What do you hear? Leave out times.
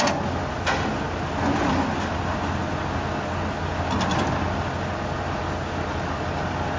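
Army truck's engine running steadily, with a few sharp knocks over it.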